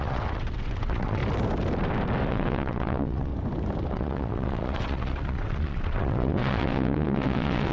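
Wind buffeting the camera microphone during descent under an open parachute canopy: a loud, deep rush of air that surges and eases in gusts every second or two.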